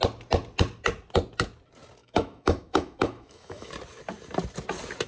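Screwdriver handle striking the thin aluminium reflector dome of a clip-on brooder lamp to dent and flatten its top: about a dozen sharp knocks, roughly three a second, with a short pause near the middle. After about three and a half seconds the strikes stop and only faint small clicks remain.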